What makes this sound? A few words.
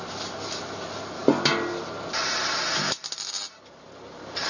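welder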